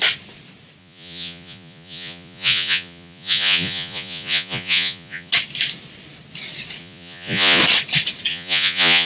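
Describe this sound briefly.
A large sheet of origami paper rustling and crinkling as it is handled, folded and creased by hand, in irregular bursts with short pauses between them.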